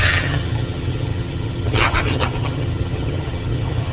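A pen scratching on paper in a few quick strokes, once at the start and again about halfway through, over a steady low electrical hum.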